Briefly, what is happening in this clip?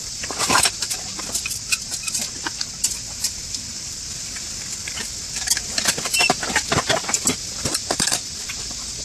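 Irregular clicks, taps and clatter of thin black sheet panels and metal frame strips being handled and fitted together into a box case, with a few sharper knocks scattered through.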